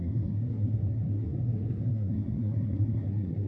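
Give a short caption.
Airliner cabin noise from a window seat in flight: a steady, loud low rumble of jet engines and airflow, with a faint steady whine above it.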